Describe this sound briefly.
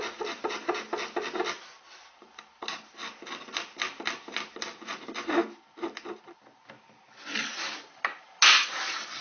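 Wooden coffin smoother planing hardwood, freshly tuned and taking test cuts. It starts with a quick run of fine scraping on wood.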